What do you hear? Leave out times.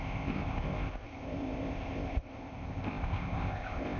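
Motocross bike engine running hard, its pitch repeatedly rising and falling as it is revved and shifted, with two short drops when the throttle is chopped.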